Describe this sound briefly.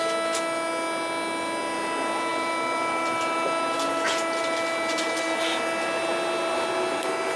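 Tokyo Metro 8000 series train heard from directly above its Mitsubishi thyristor armature-chopper controller: the chopper's steady high whine, several tones at once, with a lower whine slowly rising in pitch as the train gathers speed.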